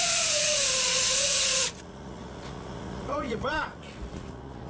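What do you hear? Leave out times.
Powered belt file grinding the aluminium crankcase of an engine. Its motor whine sags in pitch during each pass as it is leant into the metal.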